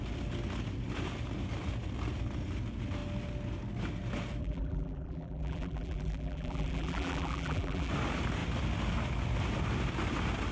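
Hollow plastic ball-pit balls rustling and clattering against each other as a toddler crawls and rolls through them, getting louder about two-thirds of the way through.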